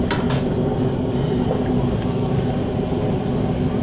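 Steady low roar of a stove burner under a boiling pot of goat stew. A wooden spoon gives two light knocks against the aluminium pot shortly after the start as the stew is stirred.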